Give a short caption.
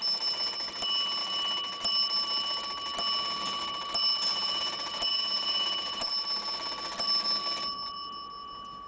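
Antique New Haven wall clock striking the hour.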